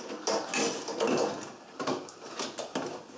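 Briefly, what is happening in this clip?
Plastic multi-pin wiring connectors and loom wires being handled and pushed onto a washing machine's control board: irregular clicks, knocks and rustling.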